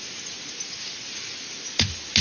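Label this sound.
knife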